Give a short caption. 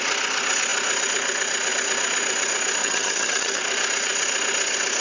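John Deere tractor engine running steadily, heard close up from beside its hood.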